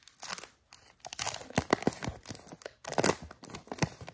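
A trading card pack wrapper being torn open and crinkled by hand, in several short rips and rustles.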